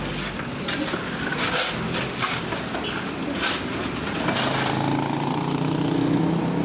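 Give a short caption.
Street clean-up after heavy rain.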